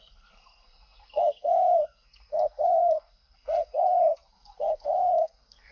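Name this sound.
bird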